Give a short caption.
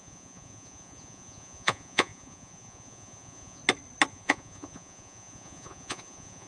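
Sharp knocks of hand-tool work on bamboo, coming in twos and threes with pauses between. Under them runs the steady, high-pitched drone of an insect.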